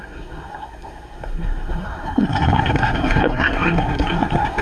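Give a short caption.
Scuba breathing heard underwater through the camera's housing.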